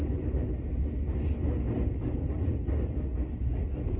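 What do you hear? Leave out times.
Electric commuter train heard from inside the cab end, running at reduced speed on elevated track: a steady rumble of wheels on rail, with an occasional click from the track.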